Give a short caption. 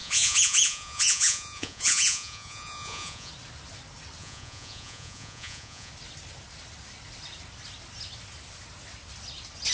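Two clusters of short, high-pitched squeaks with wavering pitch.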